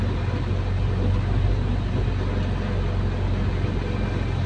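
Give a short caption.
Hydraulic excavator's diesel engine running steadily, heard from inside the operator's cab as the bucket digs into and lifts sandy soil.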